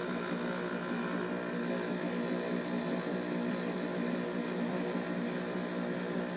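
Eddy current separator running: a steady mechanical hum from its spinning rotor and belt, with a hiss of fine shredded scrap pouring over the drum. It fades out near the end.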